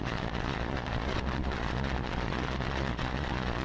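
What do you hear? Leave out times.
Steady rush of wind and vehicle noise on a car driving at speed, with a Piper Cub's engine running just overhead.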